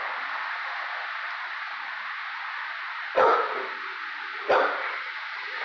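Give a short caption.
Dogs barking in a shelter kennel block: about nine short, sharp barks, some single and some in quick pairs, at irregular intervals over a steady background hiss.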